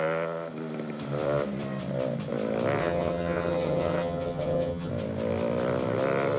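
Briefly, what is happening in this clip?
Motorcycle engine running on the move.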